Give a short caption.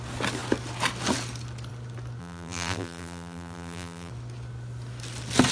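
Items being handled in a cardboard shipping box.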